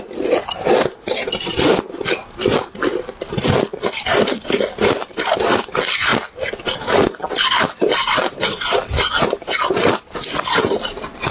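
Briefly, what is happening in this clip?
Freezer frost ice being bitten and chewed, close-miked: a dense, rapid run of crisp crunches, mixed with a metal spoon scraping and scooping the ice.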